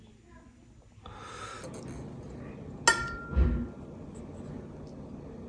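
A utensil clinks once against a dish about two and a half seconds in, with a short ringing tone, followed by a dull low thud, over faint room noise.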